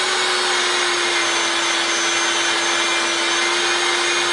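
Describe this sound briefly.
NutriBullet RX blender grinding dry dog kibble into powder. After a few clicks as the cup is seated.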